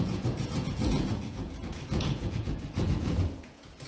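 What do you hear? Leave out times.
Hand drywall jab saw sawing a shallow cut through a drywall ceiling in quick back-and-forth strokes.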